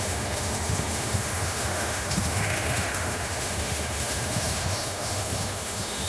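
Water running and stirring in a shallow irrigation channel, heard as a steady wash with a low rumble. A short animal call comes about two and a half seconds in, and a quick run of high falling chirps near the end.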